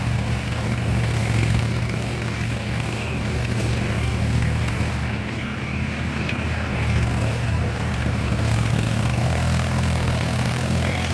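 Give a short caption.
Tractor diesel engine running steadily as the tractor is driven through a flooded paddy field.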